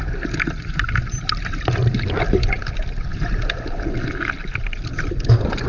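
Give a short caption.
Muffled water sound recorded underwater: steady moving and gurgling water with many scattered clicks and knocks.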